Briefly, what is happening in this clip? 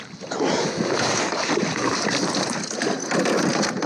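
Water splashing and short knocks of net and gear against a fishing kayak as a big bass is brought alongside and scooped into a landing net.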